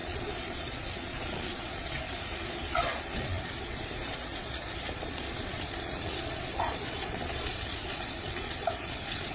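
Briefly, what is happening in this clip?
Oil and masala sizzling steadily in a frying pan as stuffed bitter gourd pieces fry. A few sharp clicks come from a metal slotted spoon knocking the pan.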